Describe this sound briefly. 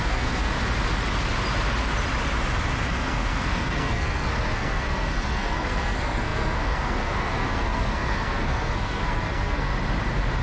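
A car driving slowly on a wet road.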